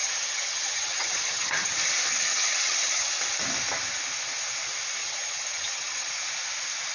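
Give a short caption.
Chopped tomatoes hitting onions frying in oil in an aluminium pot.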